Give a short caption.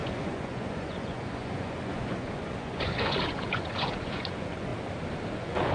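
Shallow river water flowing steadily.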